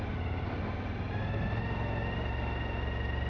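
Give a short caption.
Suzuki V-Strom 1000's V-twin engine running while the motorcycle is ridden.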